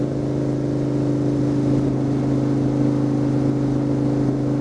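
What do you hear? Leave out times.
Stock car's V8 engine running hard at a steady high pitch, heard from inside the cockpit at speed.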